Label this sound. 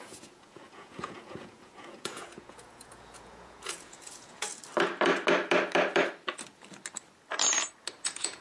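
cordless drill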